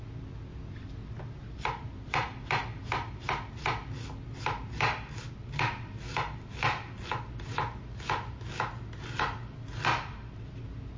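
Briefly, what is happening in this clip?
Chef's knife chopping on a wooden cutting board: scattered groups of quick cuts.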